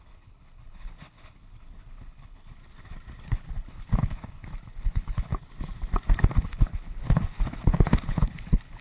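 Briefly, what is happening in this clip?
Mountain bike riding downhill over a rough, rocky dirt track.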